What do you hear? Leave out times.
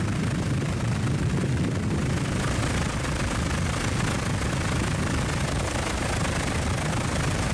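Helicopter engine and rotor noise recorded on board: a steady drone with a fast, low flutter.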